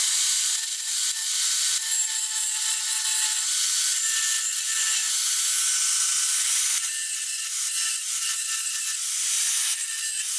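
Corded angle grinder running with its disc ground into the steel of a car's radiator support, cutting through the tack welds: a loud, steady grinding hiss over the motor's whine. The sound dips and shifts about six and a half seconds in.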